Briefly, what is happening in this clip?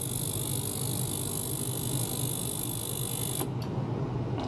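Small ultrasonic cleaning tank fitted with probes, running with a steady low buzzing hum.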